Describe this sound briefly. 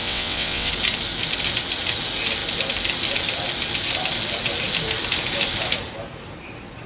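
K'nex toy motor running with its plastic gears rattling, driving the crane.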